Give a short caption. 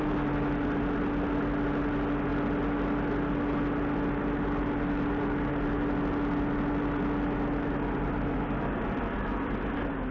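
An engine running at a steady pitch, its note dipping and rising a few times.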